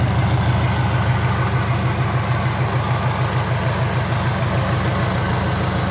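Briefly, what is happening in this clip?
Yanmar 4CHK four-cylinder marine diesel engine running steadily at an even speed during a test run, with no revving.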